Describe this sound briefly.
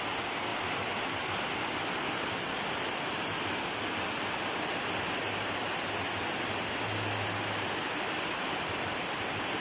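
Rain falling steadily on wet concrete and puddles, an even hiss.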